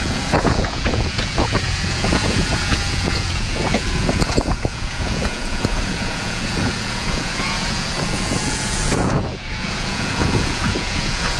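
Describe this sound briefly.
Land Rover Defender 110 driving on a wet, icy, stony track: engine running and tyres churning through gravel and slush, throwing up mud, with wind buffeting the microphone.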